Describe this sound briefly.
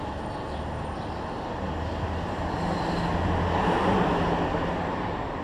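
City street traffic noise.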